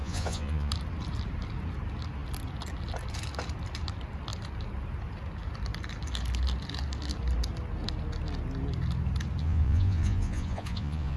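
Several kittens and cats eating dry kibble from plates: many small, irregular crunches and clicks, over a steady low rumble.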